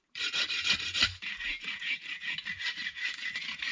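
Hand bow saw cutting through a small tree trunk near its base: quick back-and-forth rasping strokes of the toothed blade through the wood, starting about a third of a second in.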